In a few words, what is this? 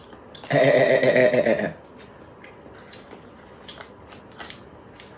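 voice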